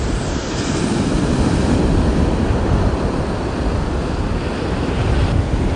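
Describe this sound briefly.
Steady rushing of wind on the microphone and sea water washing against the side of a small open boat.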